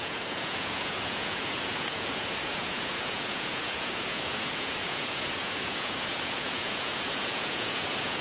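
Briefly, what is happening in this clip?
Steady wind through the treetops, an even rustling hiss that holds level throughout.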